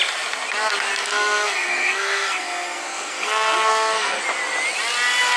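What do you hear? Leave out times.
Electric motor and propeller of a radio-controlled aerobatic model plane whining overhead, the pitch sweeping up and down as the throttle changes.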